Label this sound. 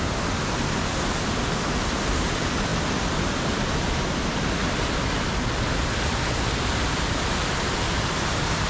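waterfall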